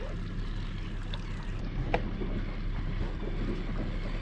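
Suzuki 200 outboard motor running steadily as the boat cruises, under a steady wash of water and wind noise. A single sharp click about one and a half seconds in.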